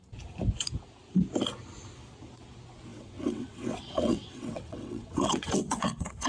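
Small toys knocking on wooden deck stairs: a few separate knocks about half a second in, then a quick run of clatters near the end as a toy tumbles down the steps.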